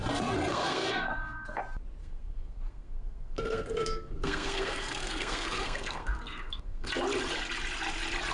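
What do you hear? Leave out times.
Metal knocks, scrapes and clinks from a round wood-burning stove and a steel pot being set on it, mixed with stretches of rushing, water-like noise.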